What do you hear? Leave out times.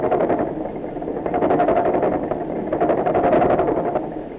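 Machine-shop machinery running.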